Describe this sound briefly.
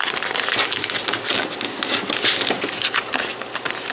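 Camouflage-printed foil paper crinkling in quick, irregular crisp rustles as hands fold and crease it into an origami model.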